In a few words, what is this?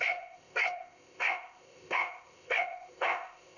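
dog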